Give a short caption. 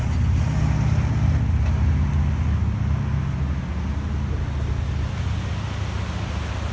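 A motor vehicle going by.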